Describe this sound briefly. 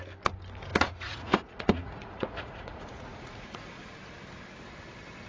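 A car tyre rolls over a plastic toy tiara and crushes it with a burst of sharp cracks and snaps.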